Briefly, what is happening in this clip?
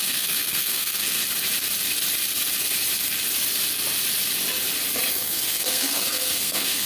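Cashews, almonds and peanuts frying in hot oil in a metal kadhai, sizzling steadily.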